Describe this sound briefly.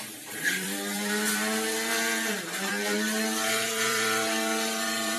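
An old hand blender's motor running in its chopper bowl, grinding granulated sugar into powdered sugar.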